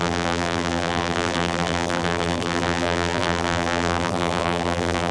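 Steady, even rush of whitewater rapids churning through an artificial rafting channel below.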